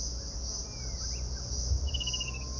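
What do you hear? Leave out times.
Steady, high, rapidly pulsing drone of insects.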